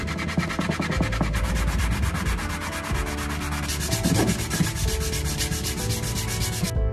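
Pine wood being sanded: a rough rasping with a fast, even pulse that grows brighter about halfway through and stops abruptly near the end.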